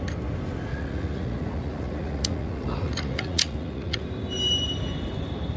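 Ring spanner working the bolt of a new belt tensioner pulley, giving a few sharp metallic clicks, one about halfway through and a quick cluster just after, over a steady low rumble.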